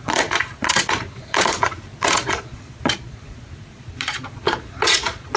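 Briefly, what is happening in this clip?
Screws being driven by hand into the cabinet's plastic brackets.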